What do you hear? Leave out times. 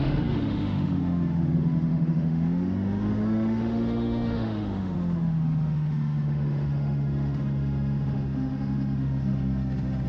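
A light aircraft's propeller engine heard from on board while it taxis on grass. The engine note dips and rises several times as the throttle is worked.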